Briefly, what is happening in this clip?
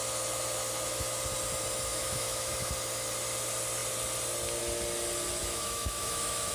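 CNC milling machine spindle running a 3/4-inch ball-nose finishing cutter on a light finishing pass in pre-hardened 4140 steel: a steady whine over a steady hiss.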